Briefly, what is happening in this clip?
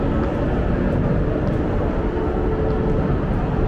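Indoor shopping-mall atrium ambience: a steady wash of indistinct distant voices over a constant low rumble, with a few faint clicks.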